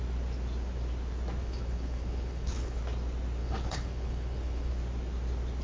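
Steady low hum, with a few brief sharp clicks or scrapes near the middle; the loudest comes about three and a half seconds in.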